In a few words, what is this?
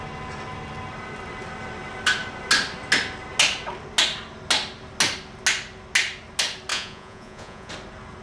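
hammer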